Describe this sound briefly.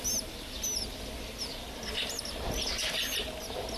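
Sparrows chirping in a nest box during a feeding: short, high-pitched cheeps repeated throughout, crowding into quick flurries several times.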